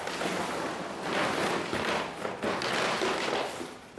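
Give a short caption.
Large sheets of paper rustling and crinkling as they are handled and gathered up, in a run of separate surges.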